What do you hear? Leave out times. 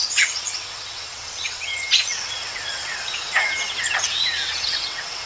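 Several birds calling and singing together: a busy run of short chirps, rapid trills and slurred whistles.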